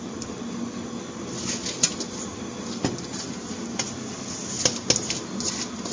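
Fingers scraping thick spice marinade out of a mixing bowl onto raw chicken in a perforated metal rice strainer, with scattered light clicks and taps of bowl and fingers against the metal, over a faint steady hum.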